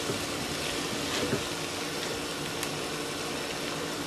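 Blended vegetable paste sizzling softly in a nonstick karahi as its water cooks off, stirred with a silicone spatula that makes a few soft strokes, over a steady low hum.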